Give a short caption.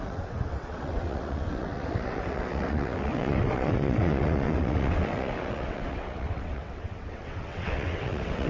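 Sea waves washing and splashing, with wind buffeting the microphone.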